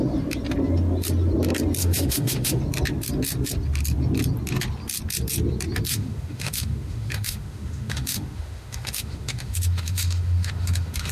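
Ratcheting torque wrench clicking in quick, irregular runs as the small bolts of a gearbox top plate are tightened to a low torque. A low hum comes and goes underneath.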